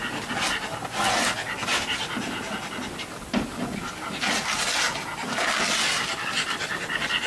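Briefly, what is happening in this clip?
Lakeland terrier panting hard, with irregular sharp rips and rustles as wallpaper is torn from the wall.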